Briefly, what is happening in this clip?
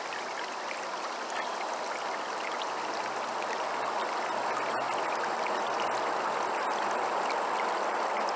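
Shallow stream running over rocks at close range, a steady babble of flowing water.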